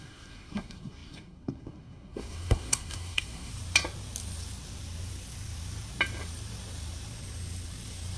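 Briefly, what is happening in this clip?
Grilled radish wedges being moved from a hot frying pan onto a plate with chopsticks: scattered light clicks and taps of the chopsticks and wedges against the pan and plate, over a faint sizzle from the pan.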